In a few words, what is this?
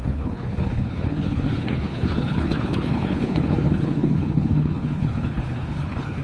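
engine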